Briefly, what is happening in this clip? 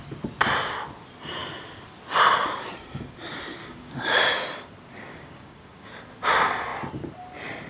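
A man breathing hard from exertion.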